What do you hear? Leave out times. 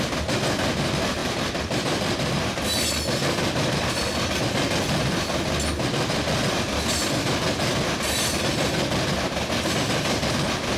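Freight train of open-top coal hopper cars rolling past close by: a steady loud rumble with the clickety-clack of wheels over rail joints, and a few brief high squeals from the wheels.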